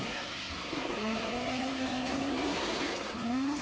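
Formula Offroad buggy's engine revving hard, its pitch rising and dipping over and over, with a rough hiss as the paddle tyres spin on loose gravel on a steep hill climb.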